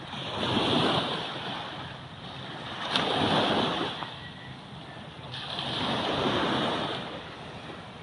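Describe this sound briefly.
Small waves lapping and washing up onto a sandy shore.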